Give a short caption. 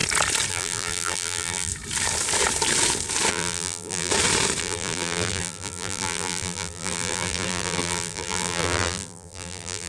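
Dry, chalky dirt chunks being crushed and crumbled by hand into a bucket: dense crunching and crackling.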